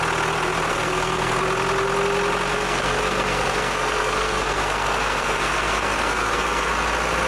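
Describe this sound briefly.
Engine of a vehicle driving slowly along a rutted dirt track, running steadily.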